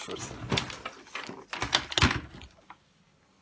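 Handling noise from a small wooden-cabinet valve guitar amp being gripped by its carrying handle and turned around on a bench: a few seconds of scraping and knocking, loudest just after two seconds in, then it stops.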